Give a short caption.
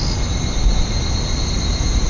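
Evening cicadas (higurashi) calling together in a continuous high, pulsing chorus, with individual callers starting and stopping.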